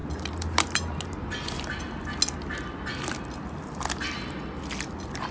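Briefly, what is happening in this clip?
Hands pressing and kneading clear slime, giving a dense run of irregular crackling clicks and pops over a steady low hum.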